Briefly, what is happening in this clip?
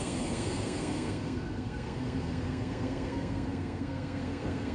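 Freight train tank cars rolling past on the rails: a steady rumble of wheels on track.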